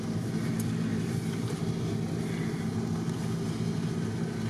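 Four-wheel-drive vehicle's engine running steadily at low revs, heard from inside the cab as it drives through deep snow.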